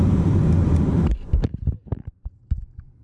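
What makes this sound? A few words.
blower fan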